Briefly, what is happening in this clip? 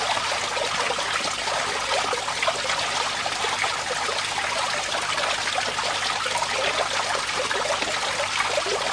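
Running water trickling and splashing steadily.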